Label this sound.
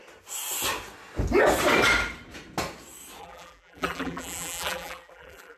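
punching bag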